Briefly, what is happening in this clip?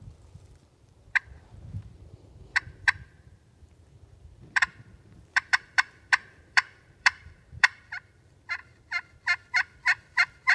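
Hand-held turkey call imitating a hen's yelps: a few scattered yelps.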